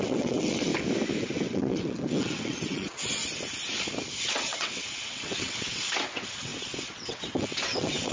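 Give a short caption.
BMX bike riding on concrete: tyres rolling.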